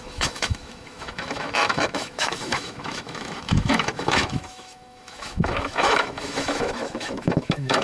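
Scattered knocks, clicks and rustling from moving about at a pickup truck's open door and in its cab, with a few sharper knocks in the second half.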